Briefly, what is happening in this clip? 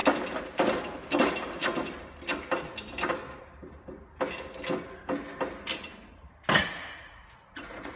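Shop press being worked to press a transfer-case intermediate-shaft bearing into its housing through a mandrel on the outer race.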